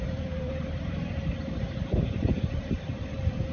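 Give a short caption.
Mini excavator's engine running steadily with a low rumble and a steady hum, heard from a distance.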